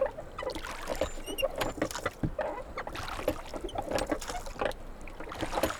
Unieszewo, Jezioro, Wiosła - Paddling boat (2)
Poland, July 2009